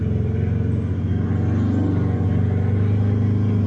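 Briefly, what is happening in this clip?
Small motorcycle engine running steadily as the bike rides slowly along a dirt track.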